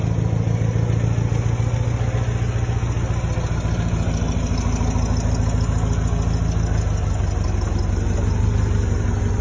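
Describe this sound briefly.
Forklift engine running steadily as it carries a loaded pallet.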